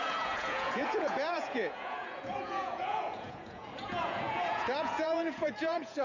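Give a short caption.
Basketball dribbled on a hardwood gym floor during live play, with players and spectators calling out throughout.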